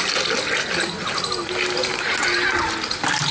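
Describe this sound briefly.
Water splashing and sloshing as cut climbing perch are rinsed in a basket and a steel bowl of water.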